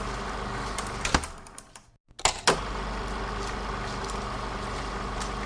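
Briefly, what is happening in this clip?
16mm film projector running: a steady motor hum with clattering ticks from the film mechanism.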